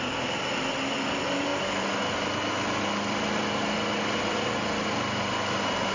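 Car engine with its carburetor removed, fed fuel by gravity from an IV drip straight into the intake manifold, running steadily at a fast idle of about 2,000 rpm.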